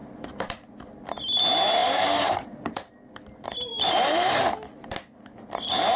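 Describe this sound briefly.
Sharp clicks and taps of plastic drill parts being handled and fitted.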